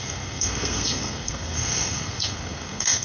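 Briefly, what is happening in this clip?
A switchblade knife being handled, with a few faint clicks.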